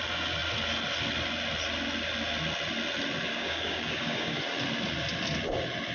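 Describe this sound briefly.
Kubota L5018 tractor's diesel engine running steadily under load while its rear rotary cultivator churns through grassy soil, getting slightly fainter as it moves away.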